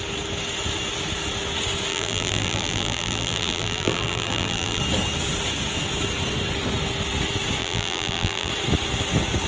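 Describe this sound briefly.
Shop vacuum running steadily through a cyclone dust separator, sucking up sawdust and dirt from a tile floor: a constant motor hum and whine over the rush of air.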